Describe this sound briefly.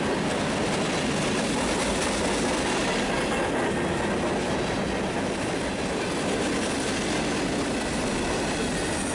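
Freight train's tank cars and covered hoppers rolling past: a steady rumble of steel wheels on rail, with brief high-pitched wheel squeals now and then.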